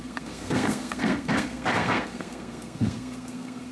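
Several knocks and clunks of bags and gear being handled on a metal luggage cart during packing up, bunched in the first two seconds with a softer knock about three seconds in, over a steady low hum.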